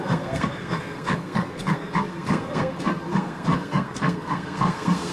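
London Transport L94, an ex-GWR 57xx pannier tank steam locomotive, working a train at low speed: steady exhaust beats, about three a second, over a hiss of steam.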